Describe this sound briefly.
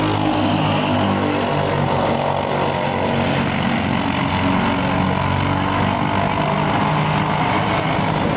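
Several Briggs & Stratton Animal single-cylinder four-stroke kart engines racing, their overlapping engine notes rising and falling in pitch as the karts come on and off the throttle through the corners.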